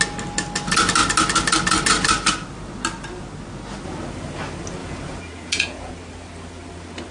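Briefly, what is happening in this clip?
Wire whisk clinking against a ceramic bowl while whisking a thin tomato-paste sauce.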